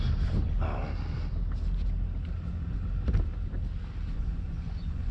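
Small motorboat's petrol engine running at low speed, a steady low rumble, with wind on the microphone. One short knock about three and a half seconds in.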